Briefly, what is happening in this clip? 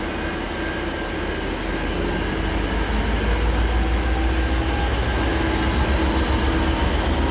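V/Line N-class diesel-electric locomotive pulling its train away from the platform.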